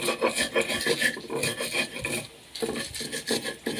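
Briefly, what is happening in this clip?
Stone pestle (ulekan) grinding bird's-eye chilies coarsely on a flat stone mortar (cobek): repeated short scraping and crushing strokes of stone on stone.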